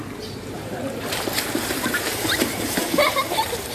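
Pool water splashing as a child plunges forward and swims in shallow water, starting about a second in, with children's voices over it.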